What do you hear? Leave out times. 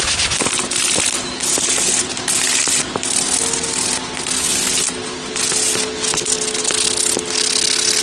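Fine P120 sandpaper rubbed by hand along a wooden spoon, a scratchy swish in short, irregular strokes with brief pauses between them.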